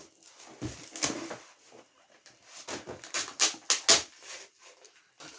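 Gift wrapping and packaging being handled and torn open: paper and cardboard rustling, with a run of sharp crackles that is loudest about two and a half to three and a half seconds in.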